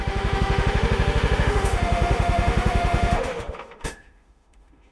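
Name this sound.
pressure washer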